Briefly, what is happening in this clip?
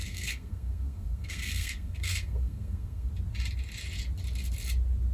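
Freshly honed straight razor cutting lathered whiskers.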